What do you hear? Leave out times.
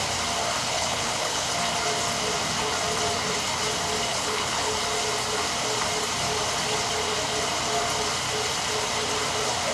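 Pork chops frying in oil in a skillet: a steady sizzle.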